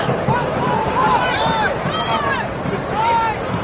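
Soccer stadium ambience: a steady murmur of crowd noise with several short, high shouted calls from the pitch or the stands.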